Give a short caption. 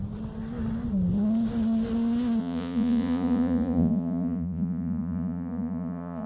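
Škoda Fabia S2000 rally car's four-cylinder engine at high revs as the car approaches and passes at speed.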